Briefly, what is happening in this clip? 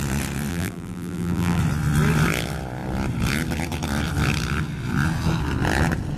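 Racing ATV quad engines revving up and backing off repeatedly, their pitch rising and falling as more than one quad runs the track.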